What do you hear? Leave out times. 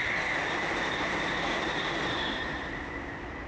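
Electric train approaching, running close past and receding, with a steady high ringing tone over the rolling noise at its loudest.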